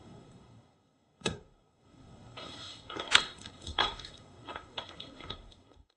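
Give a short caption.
Electric mixer with twin wire whisks beating cream and cream cheese in a glass bowl. A low motor hum comes first.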